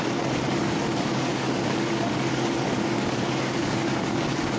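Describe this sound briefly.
Large sawmill band saw running steadily while a timber slab is fed through it on the carriage.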